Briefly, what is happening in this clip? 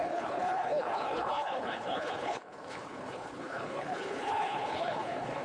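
Many overlapping voices shouting and chattering throughout, the sound of spectators and players calling out.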